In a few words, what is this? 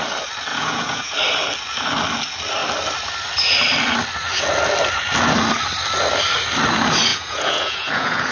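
voice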